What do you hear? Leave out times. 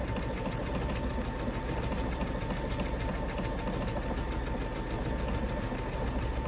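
Brother Innov-is VQ2 computerised sewing machine running steadily, sewing a decorative stitch and lettering pattern into denim with its sideways feed.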